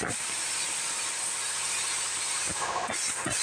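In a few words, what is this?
footsteps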